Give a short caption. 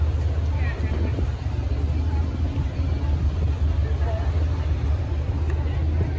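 Busy city-street ambience heard while walking: a steady low rumble of traffic, with voices of passers-by.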